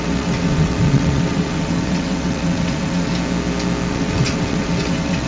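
A steady electrical hum with a faint high whine, and a few light, irregularly spaced clicks.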